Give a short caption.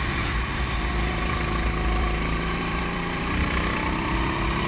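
Kart engine at racing speed.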